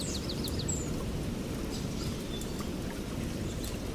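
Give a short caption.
Birds singing, short chirps and fast twittering trills, over a steady low rumbling background.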